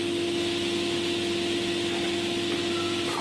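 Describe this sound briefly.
Edge banding machine running with a steady, even hum.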